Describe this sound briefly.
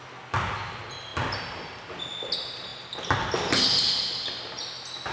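Basketball bouncing on a hardwood gym floor, a scatter of irregular thuds, with sneakers squeaking in short, high chirps as players cut and stop. The hits echo in the large gym.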